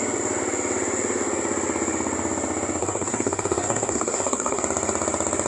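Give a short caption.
Motorcycle engine idling steadily on a test run after its spark plug was cleaned with petrol, showing the engine starts and keeps running.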